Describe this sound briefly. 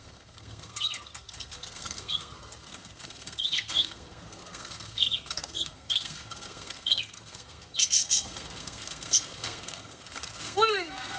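Parrots' wings flapping in quick bursts as they flutter out of a small wire cage into an aviary, with short high chirps repeated throughout.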